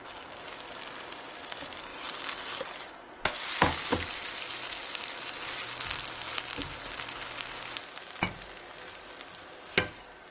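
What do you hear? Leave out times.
Kimchi pancake batter shallow-frying in plenty of oil in a non-stick pan.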